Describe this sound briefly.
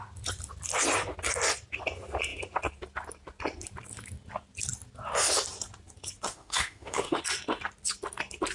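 Close-miked chewing of a man eating chicken roast and rice by hand, with crunchy bites coming at irregular intervals, several louder than the rest.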